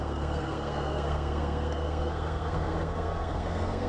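Motorcycle engine running steadily while riding, heard from the rider's seat, with a hiss of wind and road noise.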